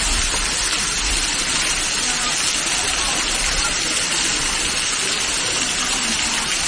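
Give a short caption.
Thin waterfall falling onto boulders: a steady, even hiss of falling and splashing water.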